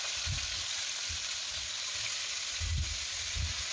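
Marinated chicken pieces sizzling as they shallow-fry in hot oil in a wok, a steady hiss with a few soft low thumps as more pieces are laid into the pan.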